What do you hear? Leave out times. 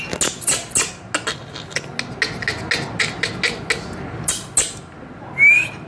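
Indian ringneck parakeet giving short rising whistled chirps.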